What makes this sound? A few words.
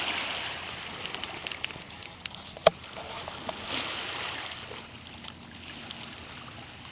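lake waves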